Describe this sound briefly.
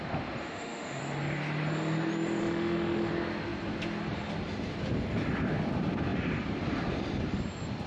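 Wind buffeting the microphone, a rushing noise that rises and falls.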